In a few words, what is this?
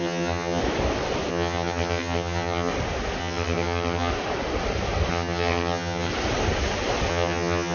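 sea waves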